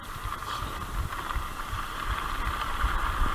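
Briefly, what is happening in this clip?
Mountain bike being ridden over a rough dirt trail: an uneven rumble and rattle of tyres and frame over the ground.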